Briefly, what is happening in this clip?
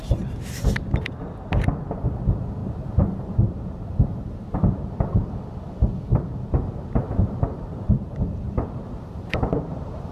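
Distant shelling.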